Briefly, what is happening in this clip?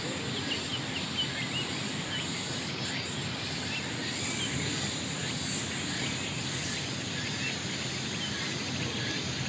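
Insects droning steadily at a high pitch.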